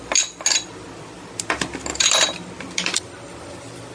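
Plastic tubes and bottles handled on and lifted off a glass bowl. Sharp clicks and knocks come in three short clusters: about a third of a second in, around two seconds, and around three seconds.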